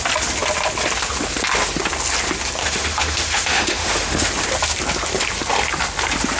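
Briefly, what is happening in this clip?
Goats eating grain from a wooden trough: irregular crunching and clicking as they chew, with now and then a knock of a muzzle against the wood, over a faint steady low hum.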